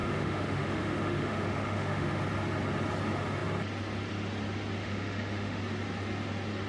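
Steady hum and hiss of a kitchen fan running over a pan of stir-frying noodles. The tone shifts slightly about three and a half seconds in.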